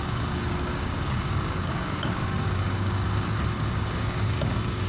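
Generator engine running steadily, its even low hum powering the stall's lights, with a few faint clicks over it.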